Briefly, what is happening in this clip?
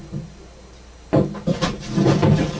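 Kitchen handling sounds: scattered knocks and scraping of utensils and cookware.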